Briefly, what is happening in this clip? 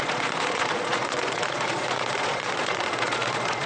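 Rain pattering steadily, with close drops ticking at irregular moments. A faint, low, steady hum sits underneath.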